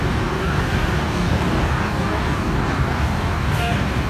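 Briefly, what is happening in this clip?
Steady rumble of road traffic.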